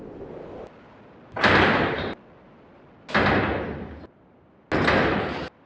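A low rumble, then three loud bangs about one and a half seconds apart, each ringing on briefly before cutting off, with a fourth starting at the very end.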